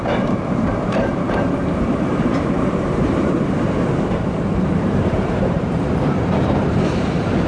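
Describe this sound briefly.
Vintage electric trams (Trondheim's 1942 and 1958 city cars and a 1955 Gråkallbanen car) rolling past one after another on street track.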